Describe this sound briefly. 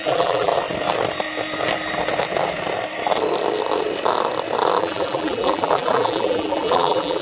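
Electric hand mixer running steadily, its twin wire beaters whipping cream in a stainless steel bowl, with frequent small clicks as the beaters knock against the bowl.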